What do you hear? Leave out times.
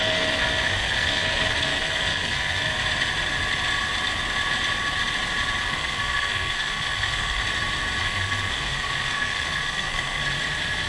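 Steady hiss with a high, even whine, picked up by a submerged underwater camera lying on the riverbed.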